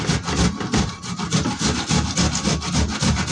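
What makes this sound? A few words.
box grater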